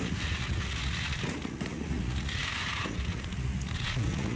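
Aerial fireworks bursting in a rapid, unbroken barrage.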